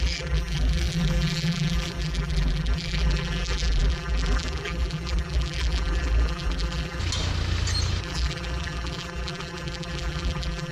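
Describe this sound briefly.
Diesel engine idling steadily.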